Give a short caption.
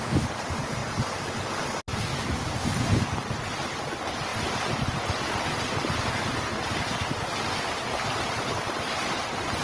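Fountain water splashing steadily as the jets fall and water spills over the basin's rim into the pool.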